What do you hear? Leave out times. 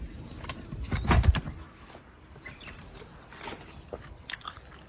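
Eating from a mess tin with a metal spoon.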